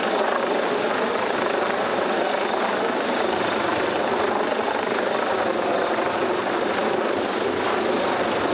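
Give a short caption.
Coastguard search-and-rescue helicopter hovering close overhead while winching, a steady, loud rotor and engine din heard from the yacht's deck.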